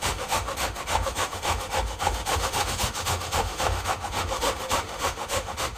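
Onion being grated by hand on the fine side of a metal box grater: quick, even rasping strokes.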